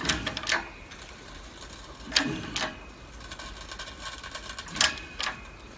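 Hydraulic bottle jack of a 12-ton shop press being pumped: three faint pairs of metallic clicks about every two and a half seconds as the ram loads a wheel stud to push a lorry hub out of its brake drum.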